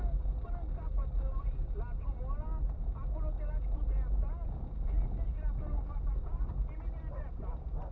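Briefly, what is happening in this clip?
In-cabin road noise of a car driving slowly over a rough, potholed road.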